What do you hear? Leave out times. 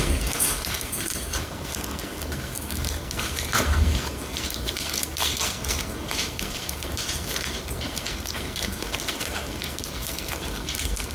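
Aluminium foil crinkling and crackling as hands squeeze and mould it into a small sculpture.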